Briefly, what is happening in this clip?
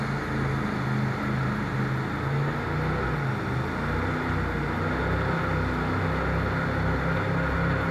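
Jet boat engine running hard under way, its note stepping up and down several times as the throttle changes, over the rush of water and wind.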